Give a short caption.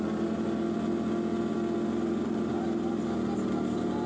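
Sport bike engine at a drag strip start line, blipped in short rising-and-falling revs.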